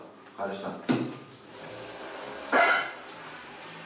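Short, broken bits of speech in a meeting room, with a brief loud sudden sound about three seconds in.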